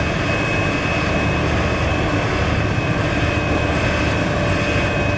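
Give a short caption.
Large Liebherr R974 hydraulic excavator's diesel engine running steadily under load as it digs and swings, a low hum with a steady high whine over it.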